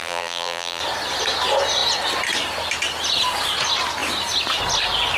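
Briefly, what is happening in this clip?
Birds chirping and calling in a steady scatter of short calls.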